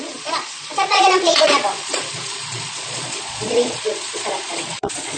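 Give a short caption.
Samgyeopsal pork belly and shrimp sizzling on a grill pan over a portable gas stove, a steady hiss.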